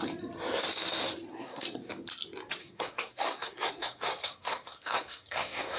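A papad crackling as it is crumbled by hand, then close-up biting and chewing of a raw green chilli: a quick run of crisp crunches that stops near the end.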